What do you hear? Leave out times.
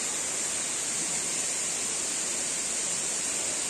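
Rushing water of a rocky mountain stream below a waterfall: a steady, even rush with no breaks.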